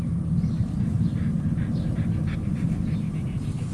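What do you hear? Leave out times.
Shiba Inu puppies sniffing and padding through grass: soft rustles and small ticks over a low steady rumble.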